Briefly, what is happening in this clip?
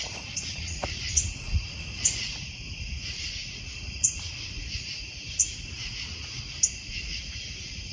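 Dusk chorus of crickets and other insects, a steady high-pitched trilling.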